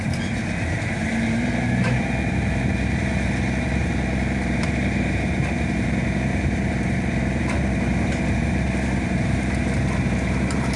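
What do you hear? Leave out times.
Tow truck engine running steadily at a raised idle while its winch cable drags a car up a slope.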